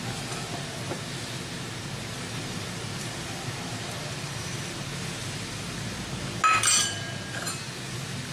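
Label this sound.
ramekin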